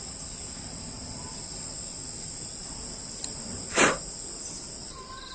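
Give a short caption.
Insects chirring in a steady, unbroken high-pitched drone.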